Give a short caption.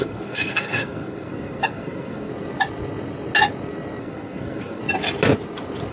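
Kitchen handling noises: scattered light knocks, clicks and brief scrapes as dough, a bowl and a metal baking tray are handled on a countertop.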